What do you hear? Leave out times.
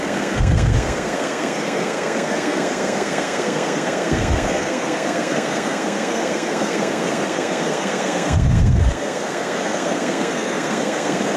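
Small moorland stream running over rocks: a steady hiss of rushing water, broken by several short low bumps on the microphone.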